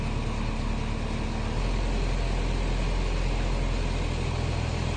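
Heavy diesel engines of a JCB 3DX backhoe loader and a tipper lorry running steadily, with a deep drone that grows stronger about one and a half seconds in.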